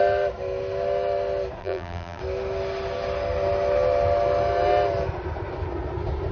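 Chime steam whistle of a miniature live-steam locomotive, several notes sounding at once. It is blown four times: two blasts of about a second each, a brief toot, then a long blast of about three seconds. Train running noise rumbles low underneath.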